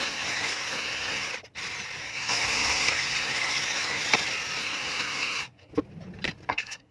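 Electric hand blender beating waffle batter in a plastic jug. It runs in two spells with a brief break about one and a half seconds in, then is switched off about five and a half seconds in, followed by a few knocks.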